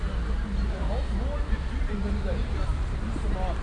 osnabrück, schlosspark, schüler und glocken
project: social ambiences/ listen to the people - in & outdoor nearfield recordings